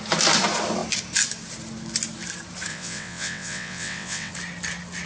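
Steel reusable hydraulic hose fitting parts handled on a workbench: light rustling and a few small metallic clicks, the sharpest about a second in, over a low steady hum.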